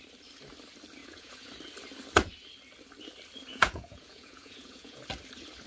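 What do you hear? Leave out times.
A small axe splitting firewood on a chopping block.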